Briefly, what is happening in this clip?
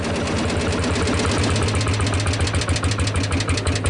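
Single-cylinder two-stroke hot-bulb semi-diesel tractor engine running on the road with a fast, even chug, heard close up from the tractor itself.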